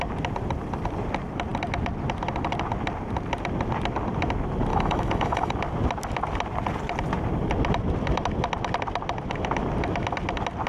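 REI Co-op 2.1 hardtail mountain bike riding fast over rough dirt singletrack: a steady clatter of irregular rattles and clicks from the bike over a rumble of wind and trail noise on the helmet camera's microphone, with grass brushing past now and then.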